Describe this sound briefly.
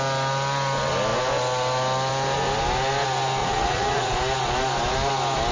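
Large two-stroke chainsaw with a long bar ripping lengthwise through a log in freehand milling, running at full throttle with its pitch wavering as the load changes.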